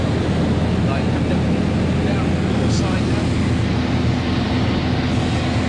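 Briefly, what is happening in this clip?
Piston aero engines and propellers droning steadily in flight, heard from inside a light trainer's cockpit, with the rush of airflow. The engine hum holds an even pitch, with a few faint clicks.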